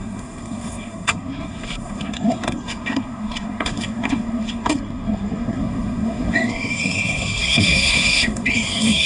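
Adult peregrine falcon giving harsh alarm calls in two runs, a long one about six and a half seconds in and a shorter one just after: a warning at a young falcon fluttering on the edge of the nest ledge. A few faint clicks come before.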